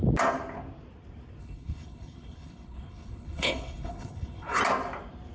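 Three sharp metal knocks with a brief ring, the last a quick double strike: metal fittings of a sawmill log carriage being worked as a log is fixed on its centring spindle.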